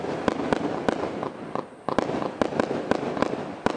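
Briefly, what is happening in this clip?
Celtic Fireworks' Glimmer Glamour, a 100-shot, 20 mm firework cake, firing in rapid volleys: a quick run of launch pops and small bursts, broken by a few short lulls between sequences.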